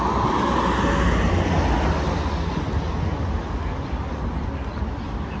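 A road vehicle driving past, loudest about a half to one and a half seconds in and then fading into steady outdoor traffic noise.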